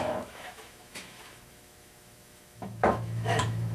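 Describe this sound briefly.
Cherry boards knocking and clattering as tabletop sections are handled and set down onto steel bar clamps: a scatter of sharp wooden knocks with lighter clinks.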